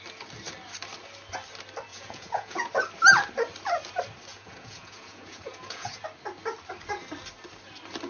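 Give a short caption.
Nineteen-day-old Welsh Springer Spaniel puppies whimpering and squeaking, many short high cries coming in clusters.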